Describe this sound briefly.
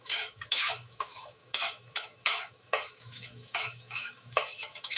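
A spatula scrapes and taps against a stainless steel pan in quick repeated strokes as scrambled egg is stirred and broken up, with a light sizzle of frying under it.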